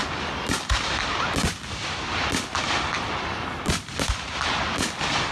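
Fireworks going off: a string of sharp bangs at uneven intervals, about two a second, some louder and some fainter.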